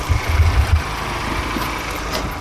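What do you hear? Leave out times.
A car engine idling steadily, with several low thumps and a sharp click over it.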